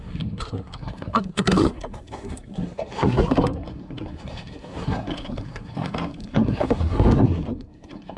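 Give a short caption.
Irregular knocks and thumps against the wooden hull of a small outrigger fishing boat, with rubbing and handling noise, as gear and hands move against the boat's side.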